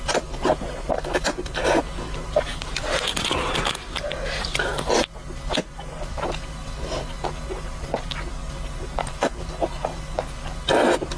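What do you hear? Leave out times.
Close-miked slurping and wet chewing of thin noodles in sesame-paste sauce, with many sharp mouth smacks and clicks.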